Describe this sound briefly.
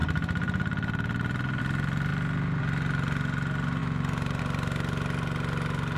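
Kubota walk-behind tractor's single-cylinder diesel engine running under load, its pitch rising and falling repeatedly as it is revved to drive the tractor and its trailer out of deep mud. A high steady whine joins in for some stretches, and the sound changes abruptly several times.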